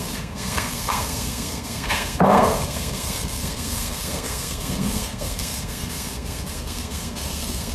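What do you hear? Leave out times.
Cloth rubbed over a walnut surface by a gloved hand, wiping on finish.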